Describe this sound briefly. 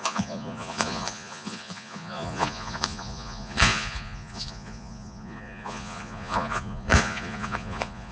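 Hatchet splitting firewood on a chopping stump.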